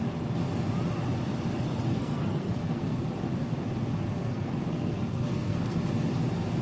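Steady cabin noise of a Boeing 777-300ER in flight: a constant low rumble of engines and rushing air heard through the fuselage.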